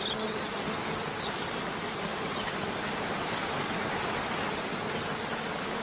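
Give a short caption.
Waterfall cascading over rock tiers: a steady rush of falling water.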